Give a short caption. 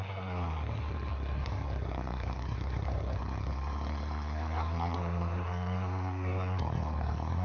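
Diesel farm tractor engine running steadily under load as its cage wheels churn through a flooded paddy.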